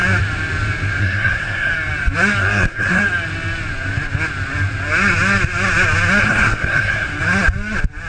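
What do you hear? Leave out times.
Motocross dirt bike engine revving hard, its note climbing and falling as the throttle is worked through the corners and straights, with a few brief dips where the throttle is shut. Heard from a helmet-mounted camera, so the engine comes with wind noise.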